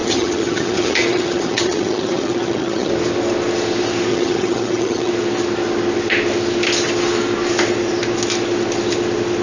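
A steady mechanical hum with a constant tone, broken by scattered short clicks and rustles as rose stems and leaves are handled and pushed into floral foam.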